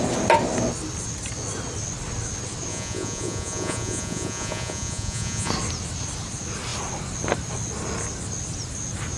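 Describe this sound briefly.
Steady, high-pitched insect chirring, a fast pulsing trill from crickets or similar insects, with a few sharp clicks.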